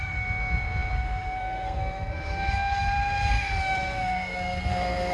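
Electric motor and propeller of an RC Su-34 foam parkjet whining steadily in slow nose-high (high-alpha) flight. The pitch rises a little, then eases down after about three and a half seconds, over a low rumble of wind on the microphone.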